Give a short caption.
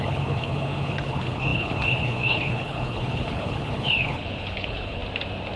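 A small bird singing a repeated phrase: a quick run of about three short notes.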